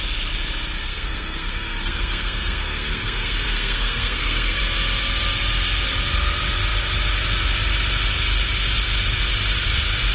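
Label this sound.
go-kart engine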